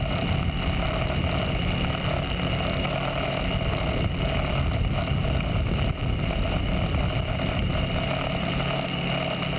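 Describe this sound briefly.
Electric motors and propellers of a tricopter in flight, a steady buzzing whine with a hiss of air, heard from the camera on the craft itself.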